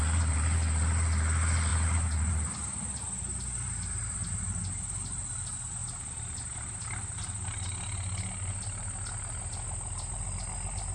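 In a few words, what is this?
engine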